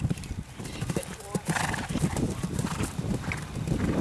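A horse's hoofbeats: a quick, irregular run of thuds, with a brief voice-like call about halfway through.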